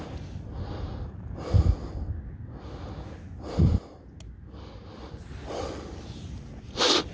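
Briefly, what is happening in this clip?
Close-up breathing with handling noise as a common carp is lifted from a landing net and laid back.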